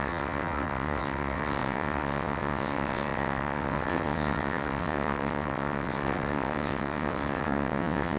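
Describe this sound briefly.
Steady rushing outdoor background noise, like wind on the microphone or a distant hum of traffic, with faint short high chirps now and then.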